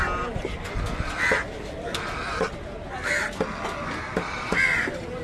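Crows cawing repeatedly, several harsh caws about a second and a half apart. Between them come sharp knocks of a knife blade striking a wooden chopping block as fish is cut, the loudest about two and a half seconds in.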